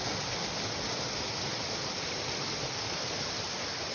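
Loud, steady rush of moving water, with no breaks or changes.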